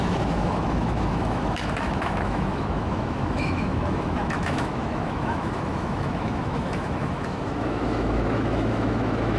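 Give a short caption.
City street traffic with Helsinki trams passing: a steady low rumble of trams and road vehicles.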